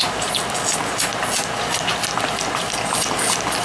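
A bottle-fed fawn suckling on a baby-bottle nipple: irregular wet smacking clicks, several a second, with the sharpest just after the start and about a second in.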